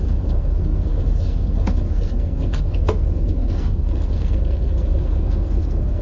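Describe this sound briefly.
Steady low rumble of a small fishing boat under way, engine and wind drone, with faint crinkling clicks of a plastic zip-lock bag being handled.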